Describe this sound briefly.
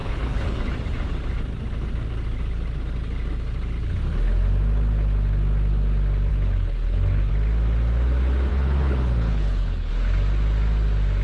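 Nissan King Cab pickup's 2.5-litre diesel engine running while the truck is driven slowly.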